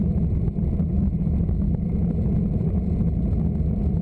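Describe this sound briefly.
Loud, steady wind rumble on the microphone of a camera mounted on a moving mountain bike, mixed with tyre noise on asphalt.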